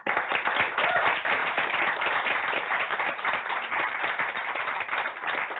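Audience applauding, many hands clapping at once; the applause starts abruptly.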